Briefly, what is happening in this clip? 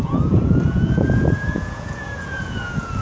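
An emergency-vehicle siren wailing in slow sweeps.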